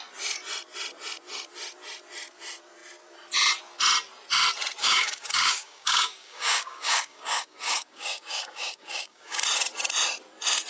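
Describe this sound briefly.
Hand tools working wood.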